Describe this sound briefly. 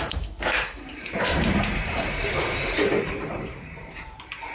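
Hitachi elevator at a landing.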